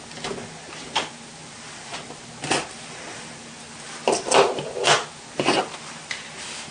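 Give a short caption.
Scattered sharp clicks and taps of small hobby tools and parts being handled and set down on a modelling workbench, irregularly spaced.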